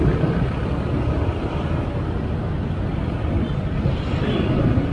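Traffic noise of motorcycles and scooters idling in a jam: a low, steady engine and street noise.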